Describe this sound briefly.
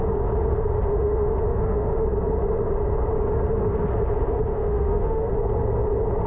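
Steady, loud rush of wind over a handlebar-mounted camera on a fast downhill ride, with tyre and road noise underneath and a constant hum throughout.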